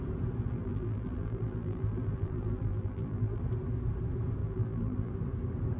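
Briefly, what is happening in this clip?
Steady low rumble of a car driving, tyre and engine noise.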